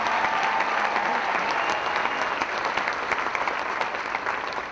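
Theatre audience applauding, a dense steady clapping that starts to die down near the end.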